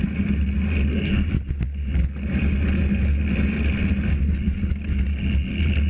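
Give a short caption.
Mountain bike rolling over a dirt trail, picked up by a camera mounted on the frame: a steady loud rumble of wind buffeting and tyre noise, with a few sharp knocks from the bike as it rides over bumps.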